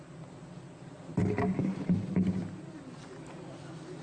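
A quick cluster of four or five knocks and bumps on a wooden lectern, picked up close by its microphone as a placard board is stood up on it, over a low steady hum.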